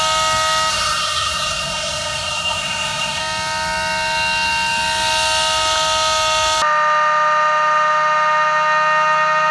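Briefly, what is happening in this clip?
Electric axial fan of a model airboat whining steadily at a constant pitch.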